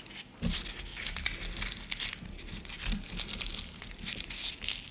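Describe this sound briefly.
Close-miked crackling and tearing of puffed, deep-fried bhatura bread pressed and torn apart by hand, with a few louder thumps and soft wet squishes as pieces scoop up chickpea curry.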